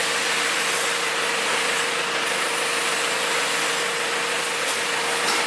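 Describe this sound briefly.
An engine running steadily at a constant speed, with an even hum held through it.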